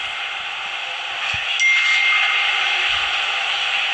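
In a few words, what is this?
ping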